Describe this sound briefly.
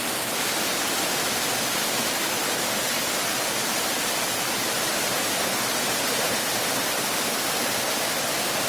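A waterfall and the rocky mountain stream below it, rushing steadily as a constant, even hiss of falling and running water.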